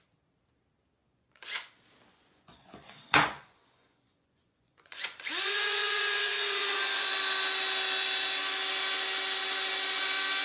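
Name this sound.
cordless drill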